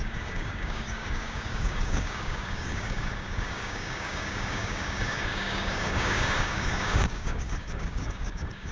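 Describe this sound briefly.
Wind buffeting the onboard camera's microphone of a ParkZone T-28 Trojan electric foam RC plane in flight, a continuous rushing and rumbling noise. Under it runs a faint steady hum from the electric motor and propeller that changes pitch a few times.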